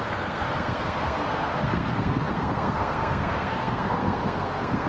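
Steady, even outdoor rushing noise with no distinct events.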